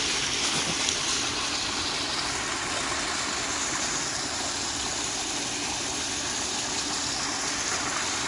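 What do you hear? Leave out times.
Small rock waterfall spilling into a swimming pool: a steady trickle and splash of falling water.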